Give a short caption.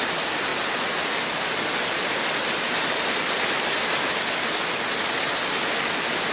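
Heavy rain falling steadily, an even hiss with a few faint drop ticks.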